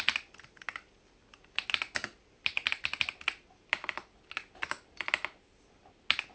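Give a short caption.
Typing on an FL eSports Q75 mechanical keyboard with Akko CS Ocean Blue switches lubed with Krytox 205g0, PE foam and tape mods and a silicone damping mat, and cherry-profile keycaps. Quick runs of keystrokes come in bursts with short pauses between them.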